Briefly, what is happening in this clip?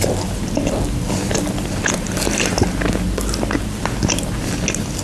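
Close-up chewing and biting of a toasted club sandwich, with many short, sharp mouth clicks scattered irregularly throughout.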